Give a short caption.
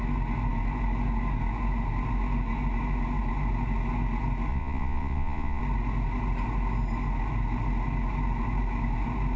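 Yamaha FZ6's inline-four engine idling steadily in neutral with the bike at a standstill, heard up close from its fuel tank.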